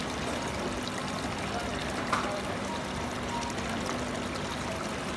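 Decorative rock-effect fountain: water pouring in a steady sheet from the spout and splashing into the basin below, with a faint steady low hum underneath. Briefly louder twice, about half a second and two seconds in.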